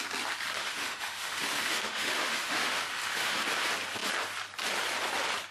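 Crumpled brown kraft packing paper being pulled out of a cardboard box, crinkling and rustling continuously.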